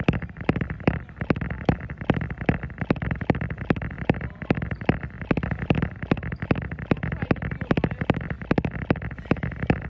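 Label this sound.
treadmill footsteps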